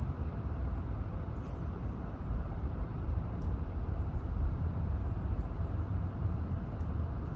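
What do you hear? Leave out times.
Steady low outdoor rumble, strongest in the deep bass, with no distinct events standing out.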